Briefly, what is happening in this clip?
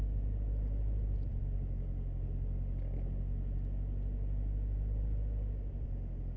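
Toyota 4x4 engine running under load as the truck pushes through deep snow, a steady low rumble.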